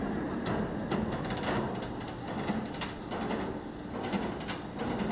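B&M inverted roller coaster train rolling slowly through the station, a steady rumble of wheels on steel track with sharp metallic clacks about twice a second.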